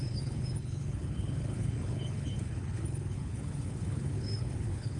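Steady low rumble of road traffic, with a few faint, short, high chirps over it.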